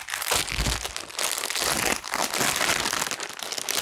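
Clear plastic garment packaging crinkling and rustling continuously as it is handled, with a soft thump about half a second in.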